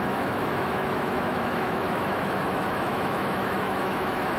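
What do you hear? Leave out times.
Steady, loud machinery noise of a ship's engine room: a constant hum with an even rush over it that does not change.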